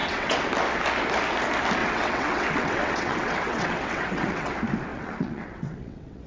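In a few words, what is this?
audience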